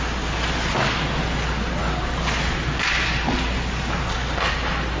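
Ice hockey play near the net: four sharp cracks of sticks and puck striking, the loudest about three seconds in, over steady rink noise.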